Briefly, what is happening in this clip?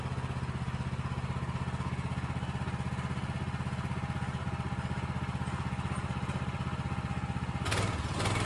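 Woodland Mills HM130MAX portable bandsaw mill's engine idling steadily.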